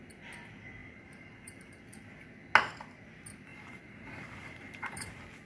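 Hands mixing breadcrumbs into mashed potato and vegetables in a glass bowl: a few light glassy clinks and taps over quiet handling, the sharpest about two and a half seconds in.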